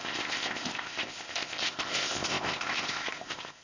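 Plastic bag of grub den substrate crinkling and rustling as a scoop is dug into it, with irregular crackles that stop shortly before the end.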